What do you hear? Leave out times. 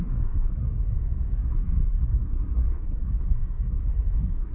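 Steady low rumble of road and engine noise inside a Suzuki car's cabin as it drives along.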